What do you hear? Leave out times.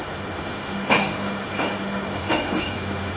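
Chinese cleaver knocking lightly on a wooden chopping board at irregular intervals, about a dozen short knocks, as pickled chilies are split and their seeds scraped away. A faint steady low hum runs underneath.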